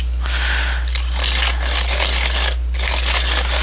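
Coloured pencil being turned in a hand sharpener, a quiet rough grinding and scraping with a brief pause about three seconds in. The pencil looks to have a broken core.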